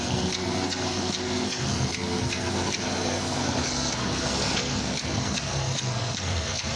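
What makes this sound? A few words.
vibratory feeder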